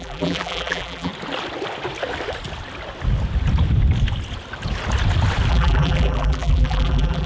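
Choppy loch water splashing and slapping against a canoe's hull as it is paddled along. From about two and a half seconds in, gusty wind buffets the microphone with a low rumble.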